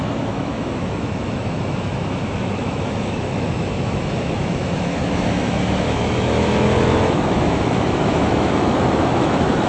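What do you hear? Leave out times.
Motorcycle riding at about 60 mph, heard mostly as steady wind rushing over the microphone.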